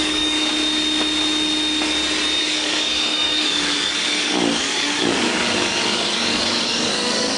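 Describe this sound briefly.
WEN 5662 13.5-amp electric snow thrower running with a steady high motor whine as it clears snow.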